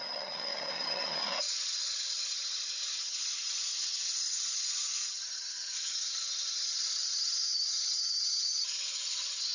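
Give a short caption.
Small bandsaw starting up.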